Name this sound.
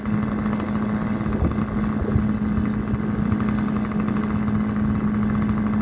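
engine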